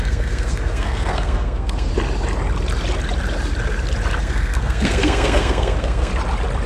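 Spinning reel being cranked steadily, retrieving line under the load of a hooked blue catfish, over a steady low rumble.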